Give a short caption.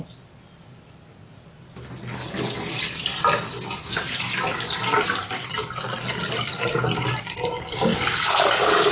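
Raw rice being washed by hand in a pot of water: fingers stir and rub the grains, a gritty swishing with many small splashes.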